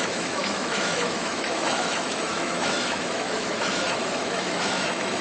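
Automatic bottle-labelling machine and its conveyor running: a steady mechanical hiss and hum with faint, irregular clicks.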